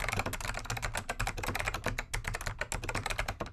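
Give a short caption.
Continuous touch-typing on a Dell AT101 keyboard with click-modded Alps SKCM Black switches: a dense run of sharp, clicky keystrokes, broken by a few brief pauses.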